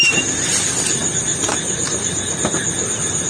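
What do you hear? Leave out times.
Crickets chirring in a steady, high, fast-pulsing trill.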